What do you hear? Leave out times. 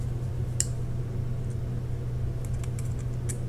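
Scattered light clicks of steel jewelry pliers and 20-gauge craft wire as the wire is wrapped around its stem to close a loop.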